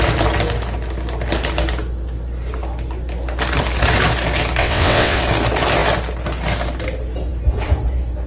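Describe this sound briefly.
Plastic tortilla-chip bag crinkling and crackling as it is handled, in two spells of rapid crackle.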